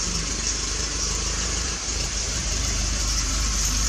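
Triumph TR7's 2.0-litre slant-four engine idling steadily as it warms up, its exhaust running through a newly fitted mid silencer.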